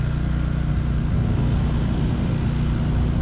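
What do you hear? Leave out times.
A gas pressure washer's small engine running steadily, with the hiss of high-pressure water spraying.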